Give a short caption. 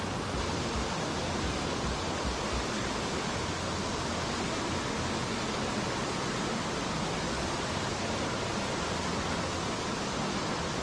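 Steady rush of water from a mountain headwater stream.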